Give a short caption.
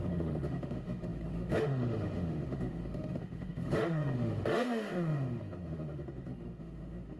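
Kawasaki Ninja ZX-9R's inline-four engine breathing through an SC Project slip-on silencer.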